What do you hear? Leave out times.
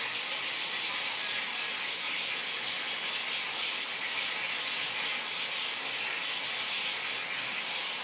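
Water running steadily from a tap, a constant hiss, with hair being rinsed under it.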